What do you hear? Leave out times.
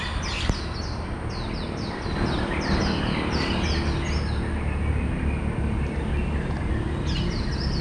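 Small birds chirping in quick repeated series, over a steady low rumble of outdoor ambience with a thin steady high tone underneath.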